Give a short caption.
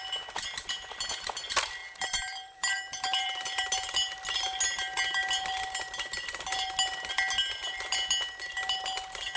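Holmes pedestal fan running.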